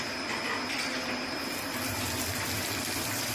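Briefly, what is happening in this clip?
Twin-shaft wood shredder running, its interlocking toothed cutter shafts crushing dry straw and wood waste with continuous crackling and grinding over a steady high whine.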